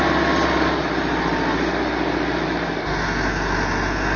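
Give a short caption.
Massey Ferguson 385 diesel tractor engine running hard under heavy load, pushing a pile of sugarcane trash with its front wheels lifted and black smoke at the exhaust.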